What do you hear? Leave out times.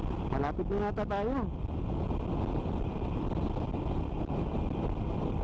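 Harley-Davidson Sportster 883's air-cooled V-twin engine running steadily at cruising speed, mixed with heavy wind and road noise.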